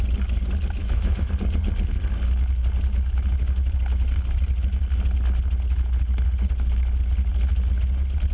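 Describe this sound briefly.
Flex-wing microlight trike's engine and pusher propeller running at taxi power.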